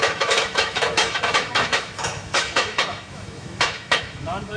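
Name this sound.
spatula on griddle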